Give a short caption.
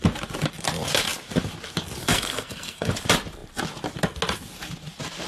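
Cardboard shipping box being opened by hand: packing tape ripped off and the flaps pulled back.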